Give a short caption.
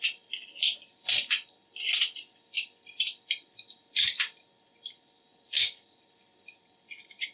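Hands handling an Ethernet cable and its stripped copper-clad conductors: a string of small, irregular clicks, rustles and scrapes.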